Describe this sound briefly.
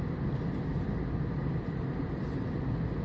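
Steady, even rumble of engines and airflow inside an Airbus A321neo airliner's passenger cabin.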